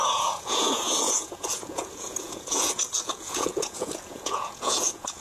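Close-miked eating sounds: a bite into tender chicken, then chewing and mouth smacks, heard as irregular clicks and short squelchy bursts.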